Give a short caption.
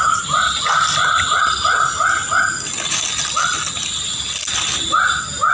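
An animal calling.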